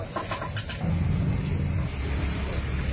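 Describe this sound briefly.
Hot oil on a large flat tawa hissing and sizzling as masala-coated fish pieces are slid into it to shallow-fry, with a few small clicks and splutters.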